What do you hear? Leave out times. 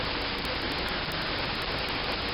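Steady, even hiss of background noise, with no distinct events in it.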